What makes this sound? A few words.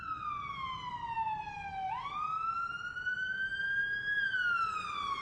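siren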